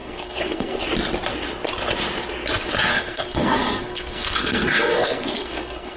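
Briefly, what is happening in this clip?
Crunching and chewing mouthfuls of freezer frost in irregular crisp bursts, with a metal spoon scooping the frost in the bowl now and then.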